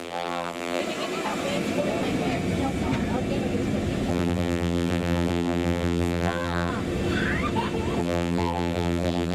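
Many passengers' voices chattering and exclaiming over one another inside a tourist submarine's cabin, over a steady low hum of the sub's machinery.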